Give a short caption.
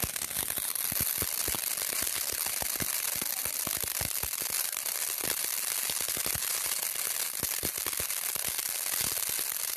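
Black Cat '100 Foot Fountain' firework burning with a steady spraying hiss.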